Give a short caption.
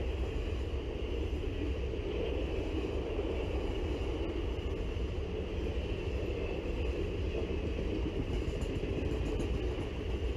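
Indian Railways passenger train passing close by behind a WAP-7 electric locomotive: a steady, loud rumble and rail noise from the coaches rolling past, with some wheel clatter.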